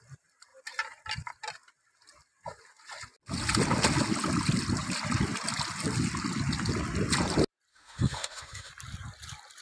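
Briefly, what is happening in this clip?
Hands splashing and scooping water in a shallow stream.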